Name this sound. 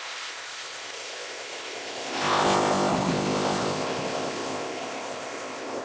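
rushing noise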